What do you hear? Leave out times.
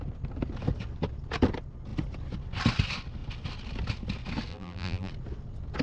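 Items being rummaged through in a dumpster: cardboard boxes and loose objects shifted and knocked about, giving irregular knocks, clatters and cardboard rustling, over a steady low hum.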